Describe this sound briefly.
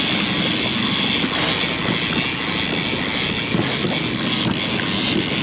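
Boat motor running steadily, a constant drone.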